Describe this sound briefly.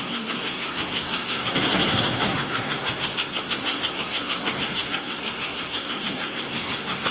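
American Flyer S-gauge model steam locomotive running around the layout, its chuffing sound unit going in a fast, even rhythm of hissing puffs over the running noise of the wheels and motor on the tinplate track.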